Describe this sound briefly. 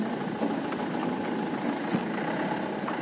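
Mahindra Bolero Pickup driving along a rough dirt and gravel track: engine running steadily under the noise of tyres rolling over stones and loose gravel.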